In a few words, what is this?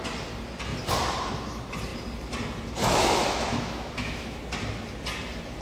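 breathing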